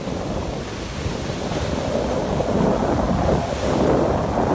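Heavy ocean surf breaking and crashing onto rocks, a continuous rush of churning water that swells louder about halfway through.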